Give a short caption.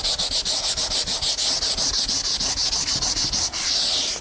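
A hand rubbing soft pastel into paper to blend the colours, in quick back-and-forth strokes.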